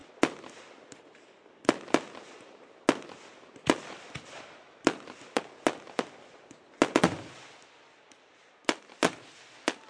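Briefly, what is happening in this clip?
Aerial fireworks shells bursting in quick succession in a finale barrage.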